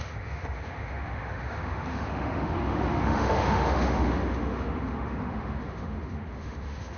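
A Buick sedan driving past: engine and tyre noise swells to a peak about three and a half seconds in, then fades away.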